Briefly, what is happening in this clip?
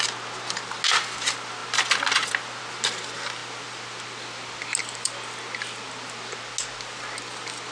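LEGO plastic pieces clicking and clattering as they are handled, pulled apart and set down on a wooden tabletop: scattered sharp clicks, coming in several quick flurries with quiet gaps between.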